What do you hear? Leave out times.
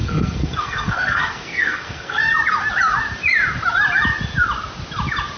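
Pied currawongs calling: a dense run of short whistled notes that slide up and down, sometimes overlapping.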